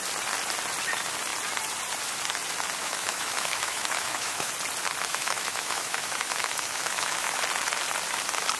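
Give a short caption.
Steady rain falling: a dense, even hiss full of the patter of individual drops.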